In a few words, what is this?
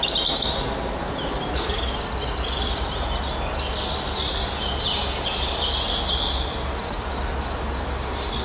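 birds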